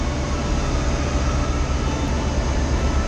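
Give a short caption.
Ship's engine-room machinery running: a loud, steady drone with a deep hum and a couple of faint constant whines, unchanging throughout.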